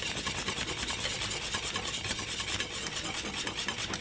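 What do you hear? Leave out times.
Wire whisk beating thick porridge in a stainless steel saucepan.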